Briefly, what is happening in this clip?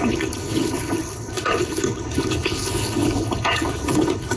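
Chicken pieces frying down in wet korma masala in an aluminium pressure cooker, a steady wet sizzle and bubbling, the bhuna stage of the korma.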